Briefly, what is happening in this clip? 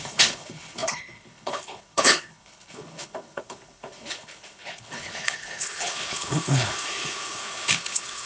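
Clicks and taps of small phone parts being handled.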